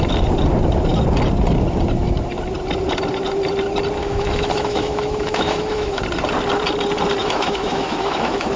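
Razor MX650 electric dirt bike's chain-driven electric motor whining at a steady pitch while riding over grass. A low rumble underneath eases about two and a half seconds in.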